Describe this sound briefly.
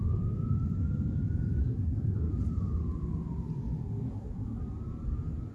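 Outdoor warning siren sounding a test wail.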